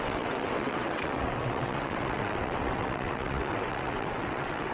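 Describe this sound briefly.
Steady, even rushing noise that holds at the same level throughout, with no breaks.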